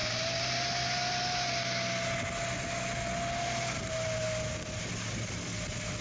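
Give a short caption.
1955 Chevrolet Bel Air's 265 cubic-inch small-block V8 running at a steady idle.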